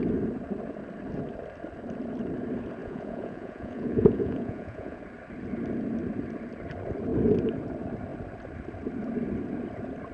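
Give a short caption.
Muffled underwater sound through a submerged camera.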